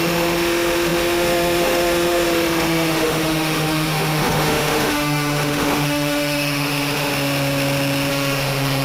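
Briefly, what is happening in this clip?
Skybug RC plane's motor and propeller, heard from a camera under the wing in flight.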